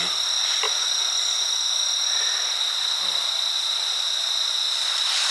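Steady high-pitched chorus of night insects, two even continuous tones, with a faint low sound at the start and again about three seconds in.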